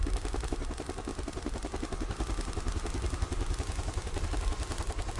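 Fast, even rotor chop of a helicopter over a low engine rumble, fading away near the end.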